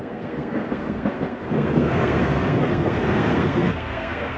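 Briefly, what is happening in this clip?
Steam-hauled train running on jointed track, heard from on board: a steady rumble with the clickety-clack of wheels.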